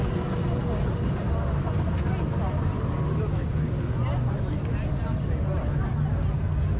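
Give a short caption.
Many voices chattering over the steady running of motor scooter engines.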